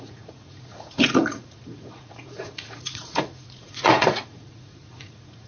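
A few scattered clicks and rustles over a faint, steady low hum, the loudest a little under four seconds in.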